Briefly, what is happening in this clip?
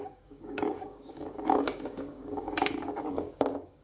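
A small ball rolling and rattling around a homemade cardboard pinball table, with irregular hollow knocks from the rubber-band cardboard flippers and plunger and from the ball striking the cardboard walls. The knocks come in busy clusters with a few short lulls.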